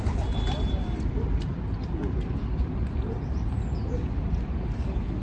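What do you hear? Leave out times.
A few low pigeon coos over a steady, low background rumble.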